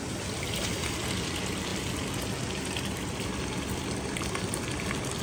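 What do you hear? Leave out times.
Hot syrup pouring off the maple-sap evaporator into a filter, over a steady rushing background.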